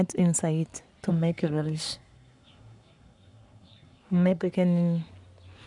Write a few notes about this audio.
Margaret describes the many different traditional uses of Baobab